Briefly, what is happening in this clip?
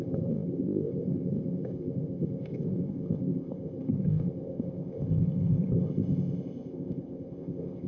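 Underwater sound of scuba divers breathing through their regulators: a steady muffled low rumble of water.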